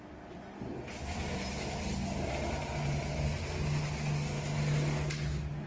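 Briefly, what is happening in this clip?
Jigsaw-puzzle cutting press running a cutting cycle.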